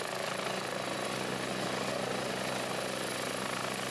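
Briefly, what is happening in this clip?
Westland Wasp helicopter coming in to land and hovering low: the steady beat of its rotor with the high whine of its Rolls-Royce Nimbus turboshaft, growing gradually louder as it nears.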